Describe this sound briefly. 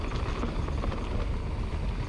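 Wind buffeting a chest-mounted action camera's microphone, mixed with tyre rumble and rattling from a mountain bike descending a rough trail at speed.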